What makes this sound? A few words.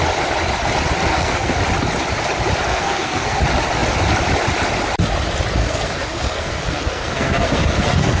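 river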